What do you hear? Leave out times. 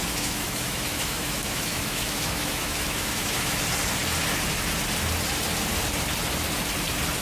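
Heavy rain falling steadily on the street, an even hiss of drops with a few sharper single drips now and then.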